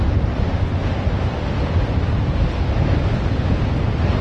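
Surf breaking and washing over shoreline boulders in a steady rush, with wind buffeting the microphone and adding a low rumble.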